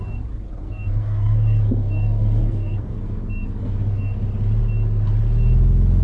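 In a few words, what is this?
backup alarm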